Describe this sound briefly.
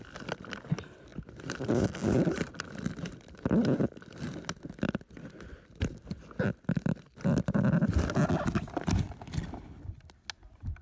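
Self-contained trash compactor crushing a cardboard box and other trash.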